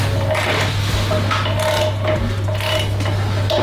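Ratchet wrench on the crankshaft pulley bolt clicking in repeated, uneven strokes as the Audi five-cylinder's crankshaft is turned by hand through its second full rotation, to check that the freshly set timing marks still line up.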